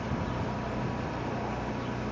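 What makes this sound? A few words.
toy motorbike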